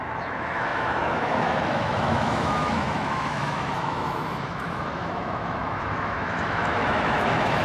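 Road traffic: a passing vehicle's engine and tyre noise, swelling in the first second and staying loud.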